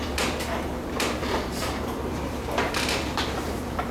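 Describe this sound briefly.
Irregular light clicks and taps, a dozen or so spread unevenly, over a steady low hum of room equipment.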